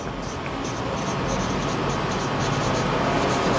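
Marker pen writing on a whiteboard: a run of faint, short scratchy strokes as the words are written.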